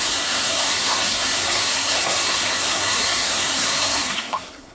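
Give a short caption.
Electric circulation pump of a degassing and microbubble-generating system starting up with a steady low motor hum, driving water out of a hose into a plastic tub with a loud rushing, bubbling splash and small pops.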